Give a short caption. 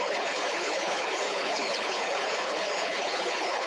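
A steady, even rush of outdoor background noise.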